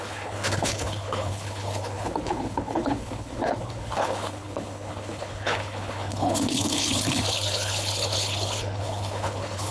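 Plastic plant buckets knocking and clattering as they are handled and set down. A stretch of pouring water runs from about six and a half to eight and a half seconds in.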